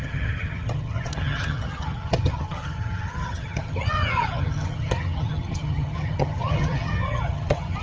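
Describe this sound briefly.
A playground ball kicked about in a human-foosball pen: a few scattered thuds and knocks, with children's voices calling out now and then over a steady low rumble.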